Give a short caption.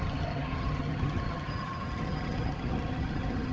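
Massey Ferguson 7718S tractor's six-cylinder diesel engine heard from inside the cab.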